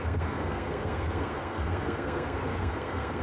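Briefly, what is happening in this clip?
A person biting into and chewing slices of raw green mango.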